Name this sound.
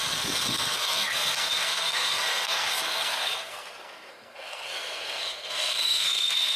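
machine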